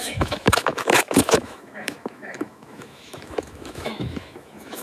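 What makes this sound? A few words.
rustling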